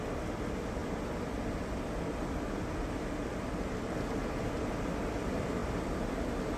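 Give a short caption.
Steady road and engine noise inside a 2003 Toyota Corolla's cabin as it drives on a snow-covered road.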